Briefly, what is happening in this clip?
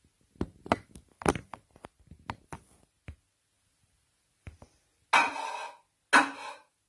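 Crockery and cookware being handled.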